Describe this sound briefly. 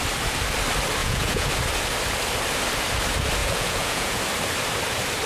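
A river in spate carrying broken ice floes downstream during the spring ice-out, giving a steady rushing sound.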